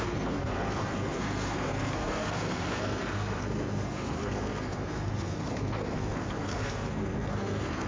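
Boat engine running steadily with a low hum, under wind and water noise.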